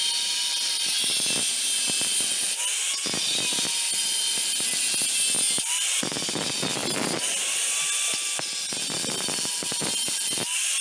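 Angle grinder with a cutting disc cutting into the steel shell of a hermetic refrigerator compressor. A steady high-pitched grinding hiss runs over the motor's whine, which dips and recovers as the disc bites. Louder gritty surges come several times.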